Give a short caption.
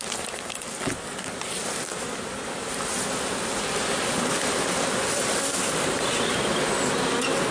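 Honeybees buzzing around an opened hive.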